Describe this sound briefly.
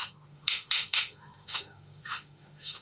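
Metal spoon scraping and tapping chili paste off a stone pestle into a nonstick wok.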